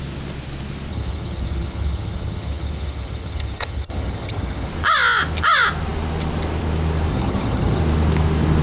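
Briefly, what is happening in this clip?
Crows cawing.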